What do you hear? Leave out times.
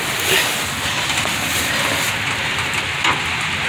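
Steady hiss of heavy rain on the wooden coop.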